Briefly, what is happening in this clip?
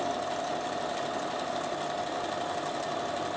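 Bernina sewing machine running steadily at constant speed, sewing a wide, close-set satin stitch along the edge of a fabric notebook cover.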